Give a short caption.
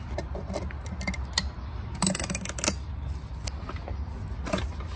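Snap ring pliers and locking pliers working a steel snap ring on a transfer case output shaft.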